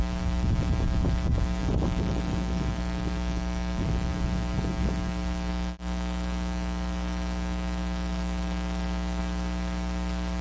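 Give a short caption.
Steady electrical hum in the eagle nest camera's audio.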